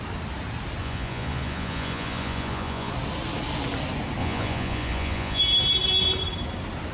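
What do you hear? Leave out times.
Steady traffic noise on a wet city street.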